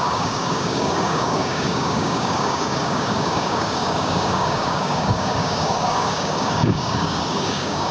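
Jet engines of a Boeing 737 airliner running at taxi power as it rolls past, a steady rushing roar. A short thump sounds about seven seconds in.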